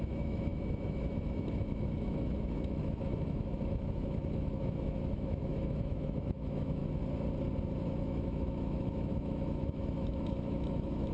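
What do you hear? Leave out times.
Cruiser motorcycle's engine running steadily at highway cruising speed, mixed with a dense low rumble of road and wind noise, with no revving or gear changes.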